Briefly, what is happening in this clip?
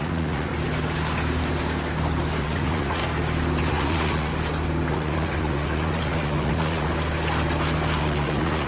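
Motorboat running past at speed: a steady low engine drone over the rush of water and wake.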